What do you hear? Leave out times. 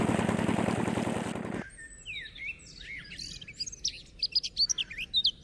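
A miniature model water pump's small engine-style motor running steadily with a fast, even chugging, water splashing from its outlet pipe.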